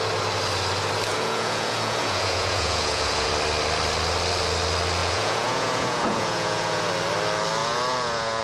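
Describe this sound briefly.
John Deere tractors' diesel engines running hard under load, the pitch rising and falling again and again as the throttle is worked, while the wheels spin in deep mud trying to pull a stuck tractor free.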